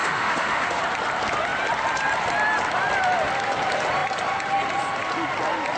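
Audience laughing and applauding, with a few voices rising above the steady clapping.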